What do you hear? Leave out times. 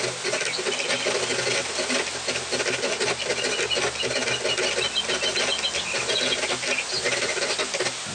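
Hand file rasping in quick repeated strokes across a metal airsoft AEG inner barrel held in a small vise, filing away the thin bridge over the hop-up window cutout.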